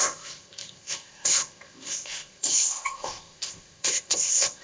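Spatula scraping and knocking against a metal kadai as cooked cabbage is stirred and pressed, in irregular strokes with a few longer scrapes.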